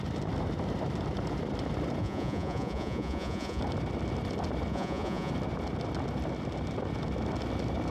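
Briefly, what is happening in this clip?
Motorcycle riding at a steady speed: the engine running under a loud, even rush of wind and road noise, with a faint steady whine above it.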